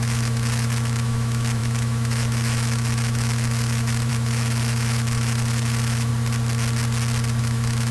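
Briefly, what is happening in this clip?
Steady electrical hum from a microphone recorded without noise suppression, with a constant crackle like analogue radio static laid over it.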